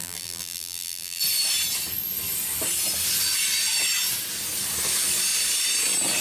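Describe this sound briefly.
Covered hopper cars of a freight grain train rolling past close by: wheels rumbling over the rail with a high-pitched wheel squeal.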